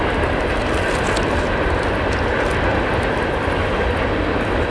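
Freight cars rolling past: a steady rumble of steel wheels on rail from a train of empty coal hoppers, with autorack cars moving on the track behind, and faint scattered ticks over the top.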